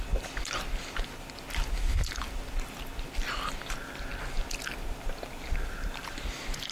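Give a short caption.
A person chewing a mouthful of Philly cheesesteak casserole, with scattered wet mouth smacks and clicks picked up close by a headset microphone.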